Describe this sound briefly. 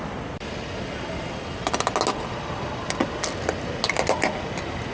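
A car tyre rolling over small plastic objects and crushing them.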